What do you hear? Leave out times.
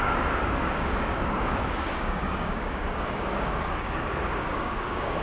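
Airbus A350-941 airliner's Rolls-Royce Trent XWB jet engines roaring as it goes by.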